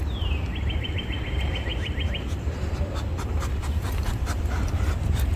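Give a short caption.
Afghan hounds sniffing and brushing through dry sticks.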